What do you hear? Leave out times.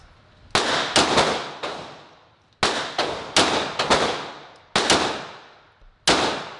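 9 mm Glock 17 pistol in stock form (regular unported barrel, OEM recoil spring) firing about two dozen shots, each with a long echoing tail.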